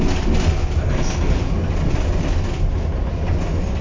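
Inside a Tatra KT4D tram under way: a steady low rumble of steel wheels running on rail, with irregular clicks and rattles.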